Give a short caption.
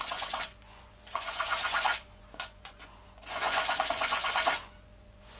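Small turned wooden beads being sanded by hand on a sheet of sandpaper.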